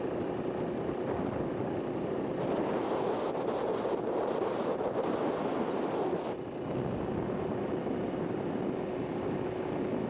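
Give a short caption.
1972 Rupp Roadster minibike's Tecumseh single-cylinder engine running steadily at cruising speed, heard from on board.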